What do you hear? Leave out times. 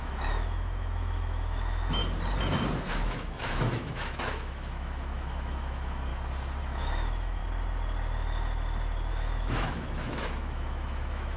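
Heavy diesel truck engine idling.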